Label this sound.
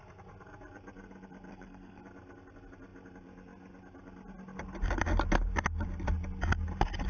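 snowmobile engine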